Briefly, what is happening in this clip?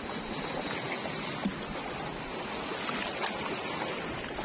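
Small rocky forest stream running and splashing over boulders in short cascades, a steady rushing of water.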